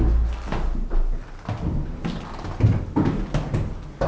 soft steps down the wooden stairs, passers-by, keys, quiet words ...